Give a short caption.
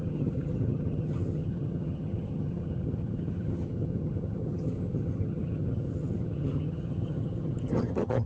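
A motor engine running steadily with a low, even drone, holding one speed without revving.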